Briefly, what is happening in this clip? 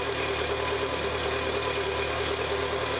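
A Renault Megane's four-cylinder petrol engine, just fitted with new spark plugs and ignition coils, starts and idles steadily. The throttle is blipped a few times.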